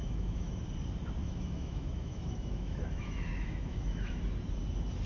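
Outdoor garden ambience: a steady low background rumble, with a bird calling a few short times about three to four seconds in.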